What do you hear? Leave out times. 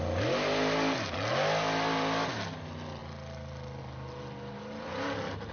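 Mega mud truck engines revving hard through deep mud, the pitch repeatedly climbing and dropping as the throttle is worked. Mud and water spraying from the tyres.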